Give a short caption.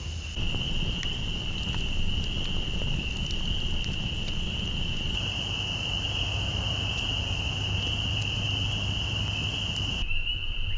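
A steady, high-pitched night chorus trilling without a break. Beneath it a campfire burns.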